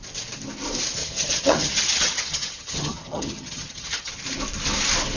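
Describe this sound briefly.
Christmas wrapping paper crinkling and tearing as a gift box is unwrapped, with a dog's noises mixed in.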